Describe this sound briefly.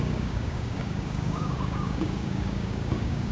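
A steady low mechanical hum, with a few sharp clicks scattered through it.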